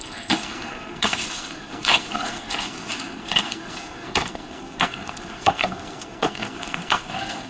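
Sharp, repeated strikes of a digging tool chopping into frozen ground and ice. The strikes are spaced unevenly at first, then fall into a steady rhythm of about three every two seconds from about halfway in.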